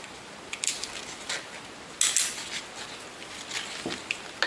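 Metal clips on a rifle sling clicking and clinking as they are handled, a string of sharp irregular clicks with the loudest pair near two and a half seconds in.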